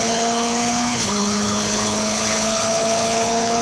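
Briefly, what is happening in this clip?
Renault Clio Cup race car's four-cylinder engine, heard from inside the cockpit. It holds high revs.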